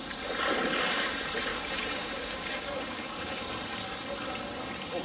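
Water splashing and running off a polar bear as she hauls herself out of a pool onto the concrete ledge.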